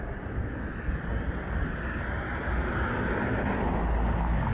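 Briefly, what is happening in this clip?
A car driving past on the street.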